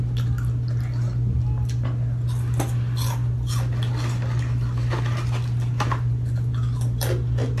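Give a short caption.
Close-up chewing of crunchy spicy chips: irregular crisp crunches throughout, over a steady low hum.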